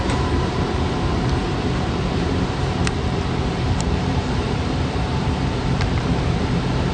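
Steady mechanical hum and hiss inside an Alstom Citadis light rail car standing still, with a few faint clicks.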